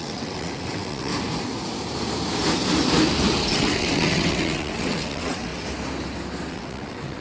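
Box truck passing close by on the street: a rumble that swells to its loudest around the middle and then fades, with a few short rattles.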